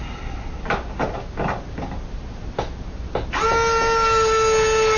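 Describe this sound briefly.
Small battery-powered electric screwdriver driving screws down into an aileron control horn.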